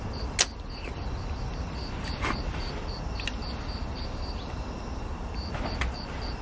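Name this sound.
insect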